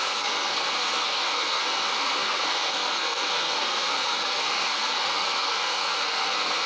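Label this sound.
blowtorch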